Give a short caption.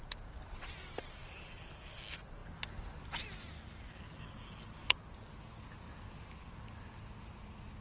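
Baitcasting reel being handled and cranked during a lure retrieve, with a few sharp clicks scattered through.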